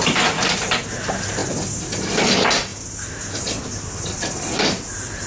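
Wooden toy trains and track pieces clattering and clicking as a toddler handles them on a train table. There are a few short rattles near the start, a longer clatter a little past one and a half seconds in, and one sharp click near the end.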